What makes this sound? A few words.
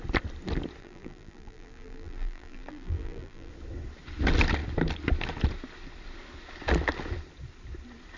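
ocean water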